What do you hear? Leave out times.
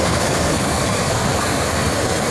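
Small creek waterfall and rapids rushing steadily.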